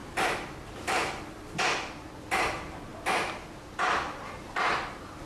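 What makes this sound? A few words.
swishing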